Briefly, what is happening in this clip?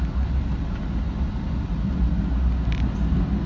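MTR South Island Line metro train running on its track, heard from the front of the train.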